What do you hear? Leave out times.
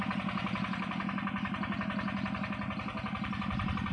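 Yanmar walk-behind hand tractor's single-cylinder diesel engine chugging steadily as the tractor works through the rice field, growing fainter as it moves away.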